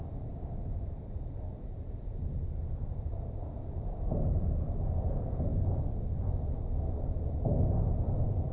Adomiskis, Lithuania, watertower
another abandoned watertower from soviet kolchoz times...geopphone on the body of metallic tower and omni mics for ambience
Utenos apskritis, Lietuva, 26 August